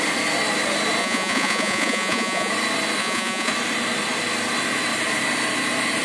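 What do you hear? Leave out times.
Plastic recycling extruder line running: a steady machine drone with a high whine on top, unchanging throughout.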